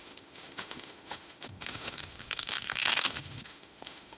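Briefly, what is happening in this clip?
Wild bamboo shoots being snapped off and pulled up through dry bamboo leaf litter: irregular crackling and rustling of dry leaves with sharp snaps.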